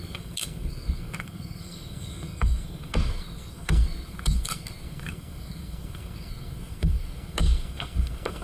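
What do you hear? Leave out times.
Irregular chopping and knocking, as of a hand tool striking wood.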